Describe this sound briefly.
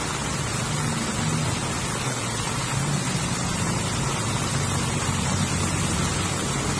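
Heavy rain falling steadily on grass and the ground, an even hiss with no break.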